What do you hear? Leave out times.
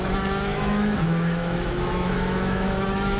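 Hyundai i20 R5 rally car's 1.6-litre turbocharged four-cylinder engine heard from inside the cabin at stage pace. The engine revs up over and over, pitch climbing through each gear and dropping back at the shifts and under braking, with scattered sharp clicks and clunks.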